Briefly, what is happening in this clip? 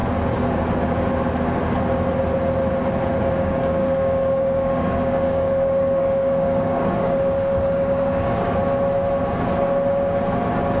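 Leyland Lynx II single-deck bus heard from inside the saloon, its engine and drivetrain running steadily at road speed. A loud whine climbs slowly in pitch throughout, over a steady low drone.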